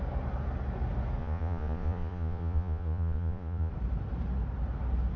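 Steady low road and engine rumble of a Jeep under way, heard from inside the cabin.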